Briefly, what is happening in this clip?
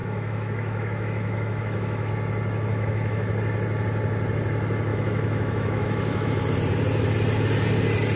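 D19E diesel-electric locomotive's engine running steadily under load as it hauls a freight train up a grade, growing steadily louder as it approaches.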